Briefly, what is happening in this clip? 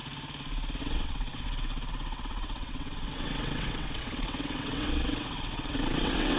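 Enduro dirt bike engine running over rough rocky trail, with clatter from the bike over stones.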